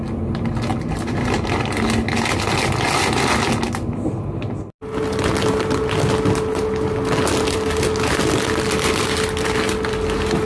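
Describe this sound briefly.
Plastic instant-noodle packet and seasoning sachet crinkling and rustling as they are torn open and handled by hand, in irregular loud bursts.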